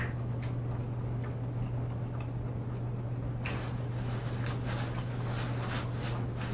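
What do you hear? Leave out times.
Close-miked mouth chewing.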